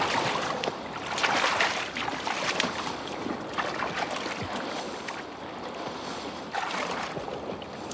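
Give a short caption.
A river breaking up in the spring thaw: loud rushing water with frequent cracks and crunches of ice floes.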